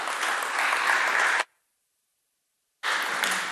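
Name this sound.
applause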